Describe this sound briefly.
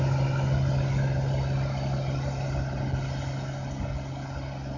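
Case IH cotton picker running as it passes close by, a steady engine hum under a rushing hiss.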